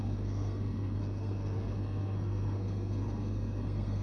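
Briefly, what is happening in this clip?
Steady bubbling of an aquarium's air-driven sponge filter, with the continuous low hum of its air pump.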